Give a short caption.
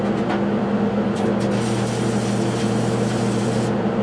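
Shielded-metal-arc (stick) welding with 7018 electrodes.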